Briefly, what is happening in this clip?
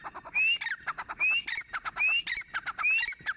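Grey francolin (teetar) calling.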